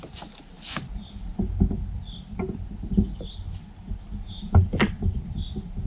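Footsteps and dry stones being handled, heard as scattered low thumps and light knocks at irregular intervals, with a faint short high chirp repeating about once a second.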